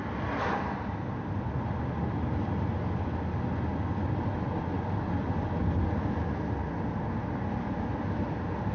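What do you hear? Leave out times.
Steady rumble of a car driving, engine and tyre noise on the road.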